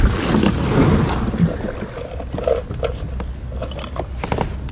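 Water and wind noise around a fishing kayak. After about two seconds it quietens, and a scatter of light clicks and taps follows.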